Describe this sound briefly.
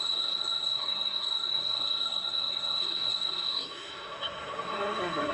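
Haas TL CNC lathe cutting the outside contour of a steel rifle barrel blank, giving a steady high-pitched whine.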